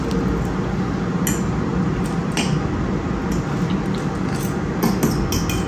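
Metal fork clinking and scraping against a white ceramic bowl while eating: several light, short clicks, irregularly spaced, over a steady low background hum.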